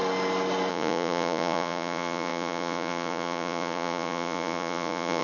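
Servo motor spinning a piece of wood in place of a blower impeller at about 3000 RPM: a steady whine with overtones. It steps up slightly in pitch about two seconds in, then winds down near the end, the pitch falling as it stops.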